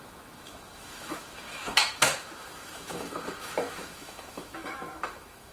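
Air rifle being handled and readied between shots: two sharp mechanical clicks about two seconds in, then a run of lighter metallic clicks and clatter with a brief ring.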